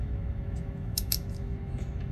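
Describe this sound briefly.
Light clicks and taps of small folding-knife parts, barrel spacers and a carbon fibre handle scale, being handled and fitted together by hand.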